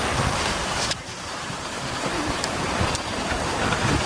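Steady rushing hiss of wind and motion noise on a handheld phone's microphone while skiing over snow, dropping sharply about a second in and then slowly building again.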